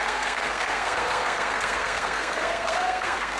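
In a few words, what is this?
applause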